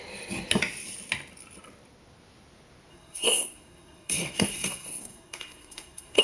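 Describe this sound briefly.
Metal spoon scooping dried juniper berries from a glass jar and tipping them into a small glass jar: a string of separate clinks and scrapes of spoon on glass, a few with a short glassy ring, with the dry berries rattling into the jar.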